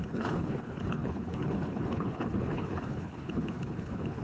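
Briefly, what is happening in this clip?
BMW roadster driving slowly over a cobblestone street, heard from inside the car: an uneven rumble of tyres on stone, with small knocks from the bumps, over the engine.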